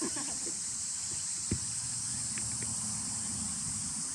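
A steady, high-pitched insect chorus, with a single short knock a little under two seconds in.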